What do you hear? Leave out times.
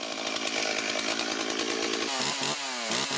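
Two-stroke chainsaw engine running at high revs.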